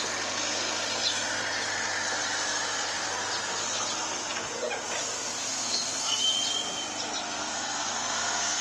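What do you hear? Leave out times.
Heavy machinery running steadily: a constant engine-like hum under a broad hiss.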